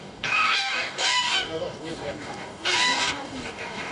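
Waterfowl giving loud honking calls: three in quick succession, then another about three seconds in.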